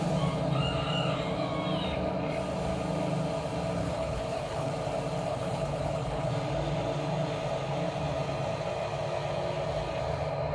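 Electric motors and plastic gearboxes of a toy RC excavator whirring steadily as it digs and swings its boom, the pitch shifting as the motors change speed. A rooster crows briefly in the background about a second in.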